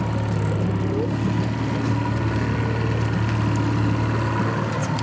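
Boat's outboard motor running steadily at trolling speed, a constant low drone.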